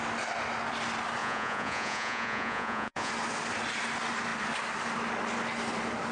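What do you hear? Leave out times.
Ice rink ambience during hockey practice: a steady hiss with a constant low hum under it, and faint clicks of sticks and pucks on the ice.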